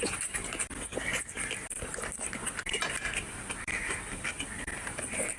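Close-up chewing and mouth sounds of eating rice and curry by hand, with two sharp clicks, one just after the start and one about two and a half seconds in.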